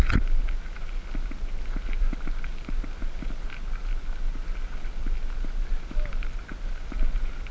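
A few loud knocks at the very start, then the irregular, faint footsteps of several people walking along a path.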